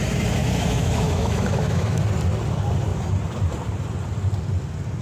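Cars passing on a dirt road: engine and tyre noise that swells about a second in and then fades as they drive away.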